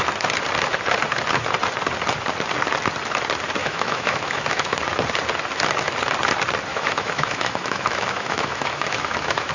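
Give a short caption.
Steady rain pattering on an umbrella canopy: a dense, even stream of fine drop ticks with no let-up.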